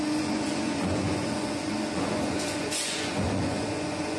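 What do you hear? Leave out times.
Cable tray roll-forming line running.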